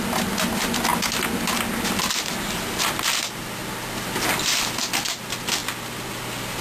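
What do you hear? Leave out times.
A Siamese kitten's paws tapping and clicking on a computer keyboard and desk equipment: irregular sharp clicks, some in quick clusters, over a steady low hum.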